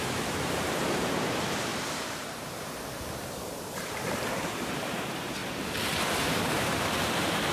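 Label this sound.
ocean waves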